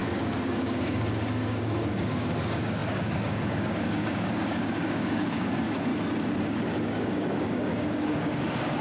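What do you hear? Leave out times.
Freight train passing.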